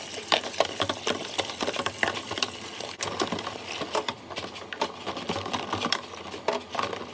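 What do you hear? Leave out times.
Plastic baby bottle parts and a bottle steriliser's rack clicking and clattering as they are handled and loaded.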